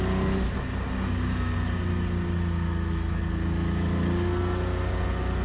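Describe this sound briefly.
BMW M50B25 2.5-litre straight-six with aftermarket headers and exhaust, heard from inside the cabin, accelerating.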